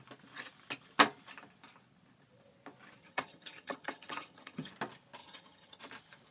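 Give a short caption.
Scissors cutting through a thin cardboard cereal box: an irregular run of snips and clicks with the box being handled and rustled, two sharper clicks standing out.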